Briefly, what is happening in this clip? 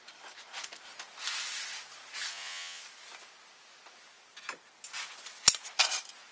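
Hand-work at a wooden bookbinding sewing frame: irregular wooden knocks and clacks as the frame and small items are set down on its board, with sliding and rustling between them.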